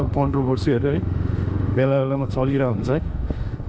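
Dirt bike engine running steadily as the bike rides along, with a man's voice talking over it.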